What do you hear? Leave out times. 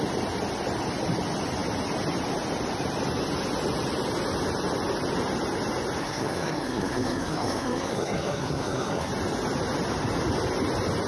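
Flash-flood water rushing down a rocky stream bed.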